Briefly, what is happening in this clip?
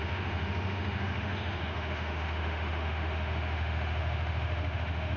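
Diesel tractor engine running steadily, a low, even hum, as the tractor pulls a loaded trolley.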